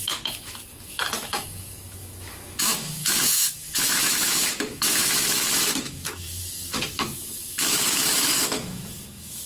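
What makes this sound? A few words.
impact wrench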